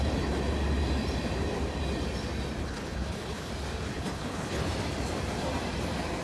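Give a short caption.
Freight cars of a CN freight train rolling steadily past on steel wheels, with the continuous clatter of wheels over the rails.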